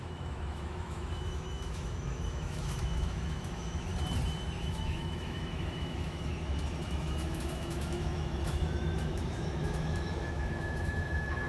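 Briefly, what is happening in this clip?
Inside a hydrogen fuel-cell electric double-decker bus: a steady hum with a constant high whine while the bus stands.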